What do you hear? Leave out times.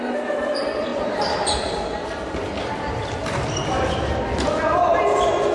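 Futsal play in a reverberant sports hall: the ball kicked and bouncing on the wooden court.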